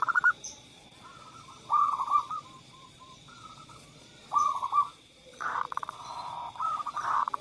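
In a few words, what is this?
zebra dove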